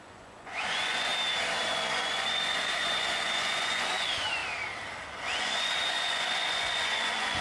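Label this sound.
motor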